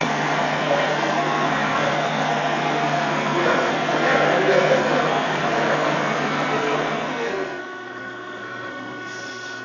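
Stainless-steel ribbon blender running: a steady mechanical noise over a low hum, which drops to a quieter hum with a couple of steady higher tones about eight seconds in.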